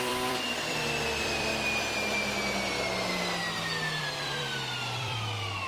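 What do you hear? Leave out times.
Turbocharged 4G63 four-cylinder of a Mitsubishi Lancer Evolution 8 on an all-wheel-drive chassis dyno.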